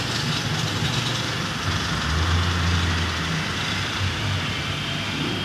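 A silicone spatula stirring and pressing thick semolina dough in a nonstick frying pan, over a steady low rushing background noise that swells slightly in the middle.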